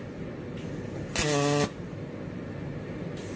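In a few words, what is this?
spot welder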